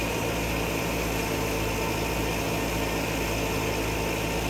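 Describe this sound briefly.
Massey Ferguson 385 tractor's four-cylinder diesel engine running steadily under load, driving a wheat thresher.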